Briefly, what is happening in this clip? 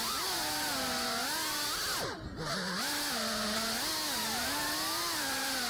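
GEPRC CineLog35 FPV drone's brushless motors and propellers whining, the pitch swooping up and down with the throttle.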